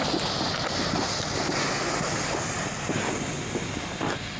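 Lit fuse of a Lesli Sputnik ground-spinner firework burning, a steady hiss with small crackles from the sparks, slowly getting fainter.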